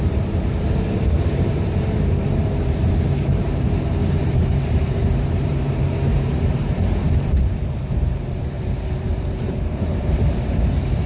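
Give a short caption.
Inside a 2011 Gillig Advantage transit bus under way: steady engine and drivetrain drone with road rumble.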